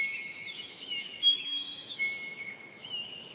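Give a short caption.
Small birds chirping and trilling in quick, repeated high phrases for most of the time.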